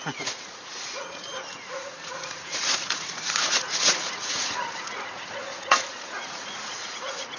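Rustling of a woven sack as a hand rummages in it, loudest about two and a half to three and a half seconds in, with a sharp click about five and a half seconds in. Faint short animal calls sound in the background.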